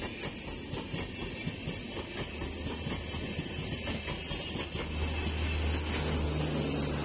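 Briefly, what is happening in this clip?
LHB passenger coaches running past close by, their wheels clicking rhythmically over rail joints.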